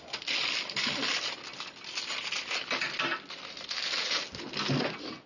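Clear plastic packaging crinkling as it is handled, a dense run of crackles with a few louder snaps.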